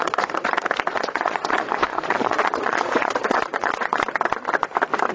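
Audience applauding: many hands clapping steadily, stopping just before the end.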